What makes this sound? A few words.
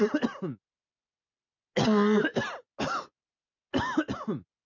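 cough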